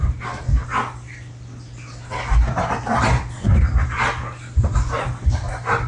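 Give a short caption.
Siberian husky making short, irregular play vocalizations, soft grumbles and whines, while wrestling a cat, with a few soft thumps.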